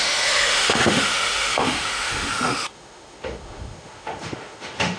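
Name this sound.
circular saw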